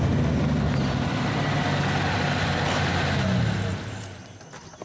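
Nissan Patrol four-wheel drive's engine running as it pulls up, dying away about three and a half seconds in. A short knock near the end.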